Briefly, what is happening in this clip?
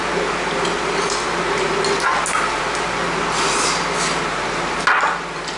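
Scattered light clicks of chopsticks and dishes at a meal, over a steady low hum.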